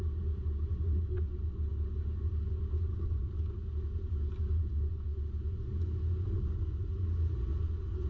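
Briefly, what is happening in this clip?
Steady low rumble of a 2022 Ram 1500 Classic pickup being driven over a bumpy test course, heard from beside the rear axle.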